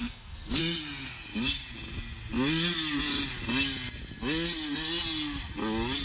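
Small dirt bike engine revved in about eight short throttle bursts, each one rising and then falling back in pitch.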